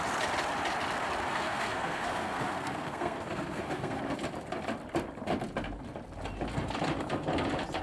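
A load of riprap stone sliding out of a raised plastic-lined dump trailer bed and crashing onto the ground: a dense rush of sliding rock, turning about halfway into clattering knocks and cracks as the stones tumble onto the pile. A truck engine runs underneath.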